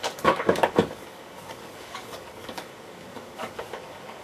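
Hard plastic parts of a Miele S8 vacuum cleaner's casing clicking and knocking as they are handled and worked loose. There is a quick cluster of clicks in the first second, then only a few faint ones.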